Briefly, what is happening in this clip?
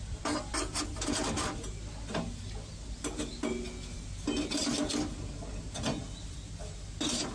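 Irregular knocks and clinks of metal camping gear being handled and set down.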